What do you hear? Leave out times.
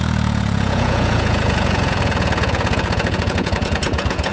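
Farmall M tractor's four-cylinder engine running at a steady speed while pushing snow with its front loader.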